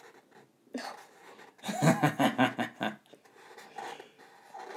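A person's soft chuckling and wordless voice sounds, loudest around one and a half to two and a half seconds in, before the audio cuts off abruptly near the end.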